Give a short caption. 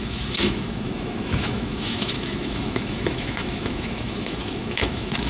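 Bowman Chrome trading cards being handled and flipped through by hand: a scattering of light, sharp clicks of card edges at irregular intervals.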